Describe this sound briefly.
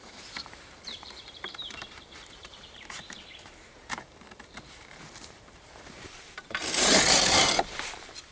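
Wooden rods and stakes being handled: scattered light knocks and clicks of wood on wood.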